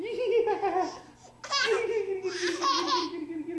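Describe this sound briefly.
Baby laughing while being tickled, in three long bouts, each a run of quick pulsed laughs.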